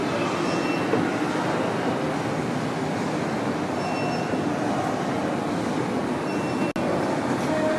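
Steady mechanical running noise of a shopping-mall escalator under the camera, over the general hum of a large indoor atrium. The sound drops out for an instant about six and a half seconds in.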